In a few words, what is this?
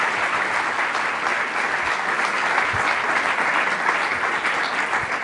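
applause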